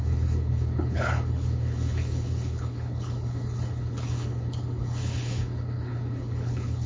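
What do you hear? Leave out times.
A man sniffing and snorting a few times.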